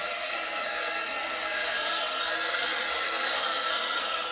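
Embellishing heat gun running steadily: a constant blowing hiss with a faint steady whine.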